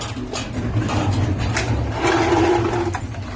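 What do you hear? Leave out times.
A Belgian Malinois scrambling and jumping against a wire cage, its claws and body making several sharp clicks and knocks.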